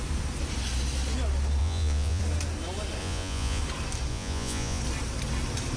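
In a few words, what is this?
traffic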